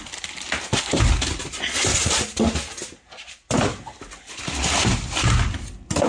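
Unpacking a cordless nail gun: the cardboard box, its foam insert and the plastic bag around the tool are handled and rustle, with a few dull thumps as they are set down on a concrete floor.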